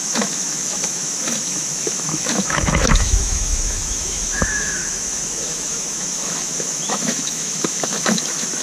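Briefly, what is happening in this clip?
Riding on an elephant's back as it walks: scattered soft knocks and creaks from the howdah and the plodding ride, over a steady high hiss.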